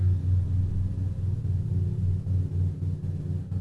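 An engine running nearby, heard muffled from indoors: a steady, low drone that pulses several times a second. It is either an unmuffled car or a lawnmower.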